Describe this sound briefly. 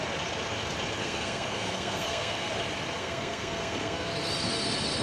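Fire engine running steadily with a faint hum.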